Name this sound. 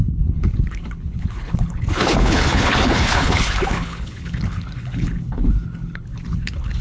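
fish splashing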